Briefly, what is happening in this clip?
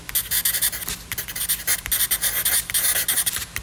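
Handwriting on paper, heard close up as faint scratching strokes that stop briefly now and then between words, over a low steady hum.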